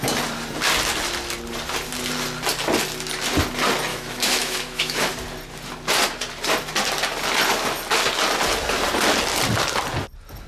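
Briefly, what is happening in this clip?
Rapid handling and packing noises: many quick knocks, clatters and clicks of objects being grabbed and moved, with footsteps.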